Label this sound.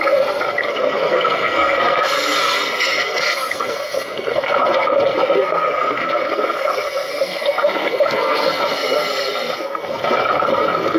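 scuba bubbles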